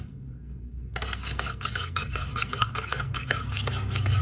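A metal spoon stirring syrup and milk in a stainless steel mug, clinking and scraping against the sides several times a second. The stirring stops briefly just after the start, then picks up again.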